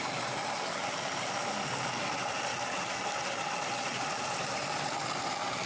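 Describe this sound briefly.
Aquarium water pump running steadily, feeding water that flows and trickles through a home-made two-compartment overhead biological filter.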